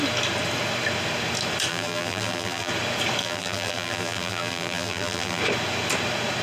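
Steady low room hum with a few faint sharp clicks and ticks, about one and a half seconds in and twice near the end, from catfish fillet pieces being handled on a plastic cutting board.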